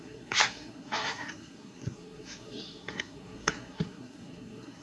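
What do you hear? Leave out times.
Metal spoon stirring and scooping thick instant mashed potato in a plastic bowl: irregular soft clicks and a few short scrapes as the spoon knocks and drags against the bowl.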